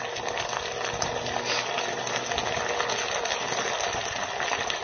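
Soy sauce simmering around fried blue marlin (malasugi) steaks in a pan: a steady bubbling with many small pops.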